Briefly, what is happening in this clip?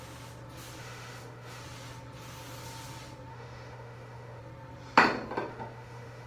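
Scrubbing and wiping at a bathtub, with soft swishing and rubbing strokes.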